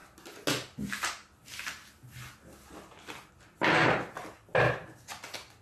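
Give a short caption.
Oracle cards being gathered up, squared and laid down on a cloth-covered table: a string of short taps, slides and rustles.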